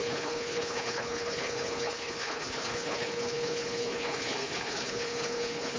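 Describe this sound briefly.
Pagani 2550 plastic granulator for polyethylene running with its cyclone conveying blower: a steady whirring noise with a constant hum.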